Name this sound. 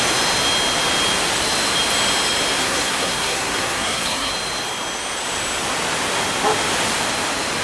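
dog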